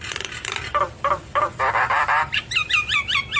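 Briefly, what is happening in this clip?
Javan myna singing.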